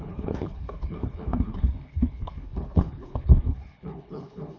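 Irregular knocks, clicks and rustles of someone moving about and handling things near the microphone, with a heavier thump about three seconds in.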